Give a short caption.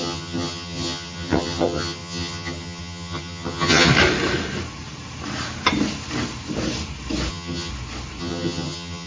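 A plastic slotted spoon scraping and stirring dry rice as it toasts in oil in a nonstick frying pan, a run of small scrapes and clicks.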